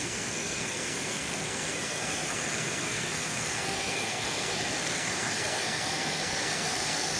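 EVA spiral hose extrusion line running: a steady, even machine hiss and whir with a faint high whine, unchanging throughout.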